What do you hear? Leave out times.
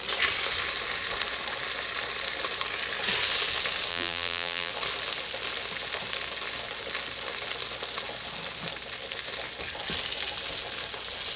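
Oil sizzling in an Instant Pot's stainless inner pot on the sauté setting as flour-dredged round steak browns.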